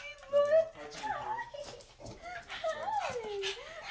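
Pug whining excitedly while greeting a person, a run of high, wavering cries that rise and fall, several in a row.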